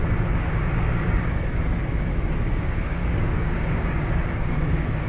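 Steady engine and tyre noise inside a moving vehicle's cabin at highway speed, a deep even rumble.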